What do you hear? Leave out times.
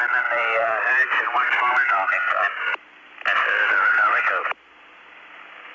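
Two-way voice radio traffic on a narrow, band-limited channel.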